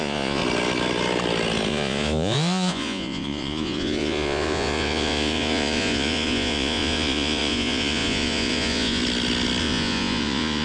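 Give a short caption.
Two-stroke chainsaw running at high revs with a steady high-pitched note.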